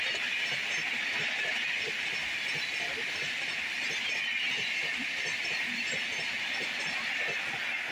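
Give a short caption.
Express train's LHB passenger coaches rolling past at speed: a steady rushing hiss of steel wheels on rail, with scattered clacks as the wheels cross rail joints.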